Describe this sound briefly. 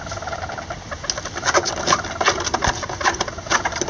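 Lavender Old English Game bantam chickens in a straw nest: soft clucking.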